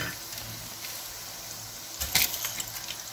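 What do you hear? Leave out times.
Meatballs deep-frying in oil, a steady sizzle, with sharp clinks of a wire skimmer against the pan as they are scooped out.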